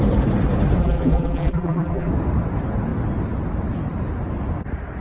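Steady city street traffic noise, a low rumble of passing cars, changing abruptly twice where the recording jumps.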